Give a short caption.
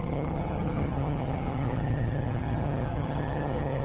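Kawasaki Z400 parallel-twin engine through its stock muffler, heard from the rider's seat while riding. Its pitch rises and falls several times as the throttle opens and closes, over steady wind rush.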